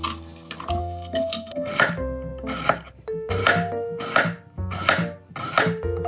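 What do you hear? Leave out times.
Chef's knife slicing a cucumber into rounds on a wooden cutting board.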